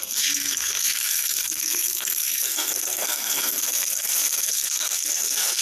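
Hot oil with cumin seeds sizzling and crackling steadily in a kadhai as paneer cubes fry. The sizzle starts abruptly.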